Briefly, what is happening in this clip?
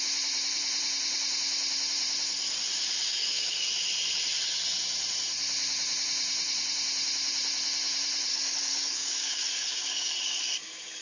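Belt grinder running with a steel knife blade pressed against the abrasive belt, grinding the edge.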